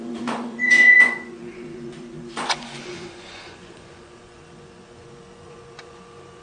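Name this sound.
elevator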